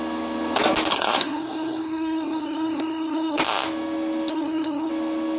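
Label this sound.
welding arc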